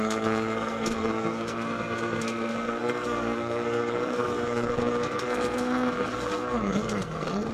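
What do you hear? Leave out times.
Rally car engine heard from inside the cabin, pulling away and accelerating hard along a gravel road, its revs climbing and dropping back at each upshift several times.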